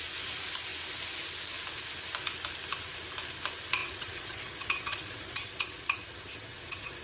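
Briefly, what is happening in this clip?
Chopped onion and bell pepper sizzling in a nonstick wok as they are stirred and tossed with a wooden spatula, with light taps and scrapes of the spatula against the pan.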